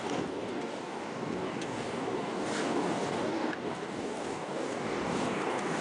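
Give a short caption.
Steady rushing noise of ocean surf and wind on the microphone, with a few faint clicks.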